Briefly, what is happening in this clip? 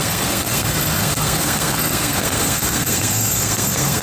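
Road traffic on a wet hairpin bend: vehicle engines, a bus among them, running slowly under a steady hiss of tyres on wet tarmac.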